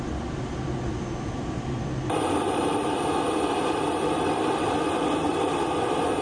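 Steady engine noise inside an Airbus A400M cockpit in flight. About two and a half seconds in, it changes abruptly to the louder, steady sound of the A400M's turboprop engines running on the ground, with a high whine.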